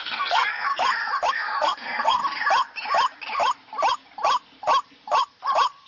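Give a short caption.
White-breasted waterhen (ruak-ruak) calls played as a bird-trapping lure.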